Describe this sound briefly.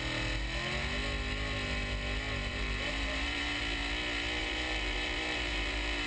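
Pulling truck's engine running close up, first a deep rumble at low revs.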